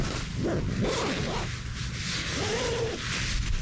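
Nylon tent fabric and gear rustling and rubbing as it is handled at the tent door, in irregular scuffing strokes with a low bump near the end.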